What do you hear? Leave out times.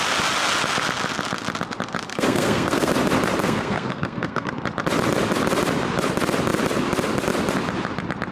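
A 1088-shot fireworks cake firing: a dense, rapid stream of launch shots and bursting shells, with a few brief lulls between sequences.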